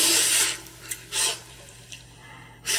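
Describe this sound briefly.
A person slurping spicy instant noodles.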